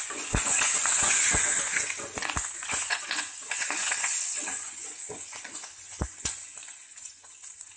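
Tempering for lemon rice sizzling and crackling in hot oil in a steel pan: curry leaves, dried chillies, mustard seeds and dals. The sizzle is loudest a second or two in and dies down, with a few knocks as a wooden spatula stirs against the pan.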